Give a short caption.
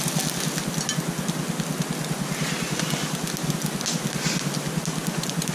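Wood campfire crackling, with sharp pops scattered throughout.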